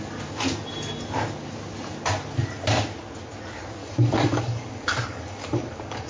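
Steel spatula scraping and knocking against a steel kadhai while poppy and sesame seeds are stirred and roasted in ghee. The scrapes come irregularly, the loudest about two and a half seconds in and again about a second and a half later.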